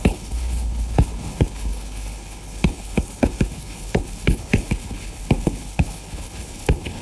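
Stylus tip tapping and clicking on a tablet's glass screen during handwriting: faint, sharp, irregular clicks at about two a second.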